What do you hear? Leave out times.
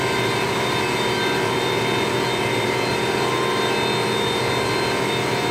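Océ Arizona flatbed printer running as its print carriage travels over the bed: a steady mechanical whirr with several steady whining tones.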